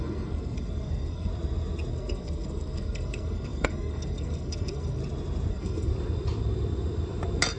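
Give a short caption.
A metal ladle clinks against an aluminium pot while broth is stirred and scooped. The broth splashes and pours back from the ladle.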